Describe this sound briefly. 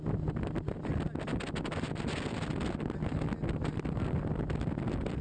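Small boat's outboard motor running at speed, with heavy wind buffeting on the microphone.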